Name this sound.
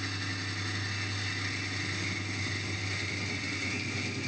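wood lathe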